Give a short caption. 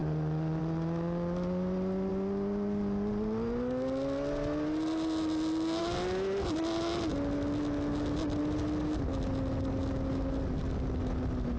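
Suzuki GSX-R1000 K7's inline-four engine pulling hard on a track, with heavy wind rush on the onboard microphone.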